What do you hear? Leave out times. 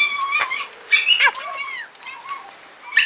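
Dogs yelping and yapping.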